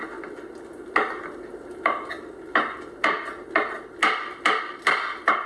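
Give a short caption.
A kitchen knife chopping on a wooden cutting board.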